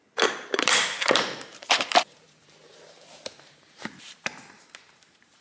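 Sneakers being pulled on and laced: about two seconds of loud rustling and knocking, then a few scattered light taps.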